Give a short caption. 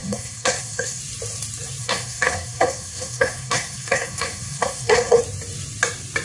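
Chopped garlic sizzling in a little olive oil in a pot, stirred with a wooden spatula that knocks and scrapes against the pot many times.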